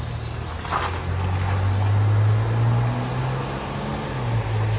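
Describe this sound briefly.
An engine running with a low steady hum.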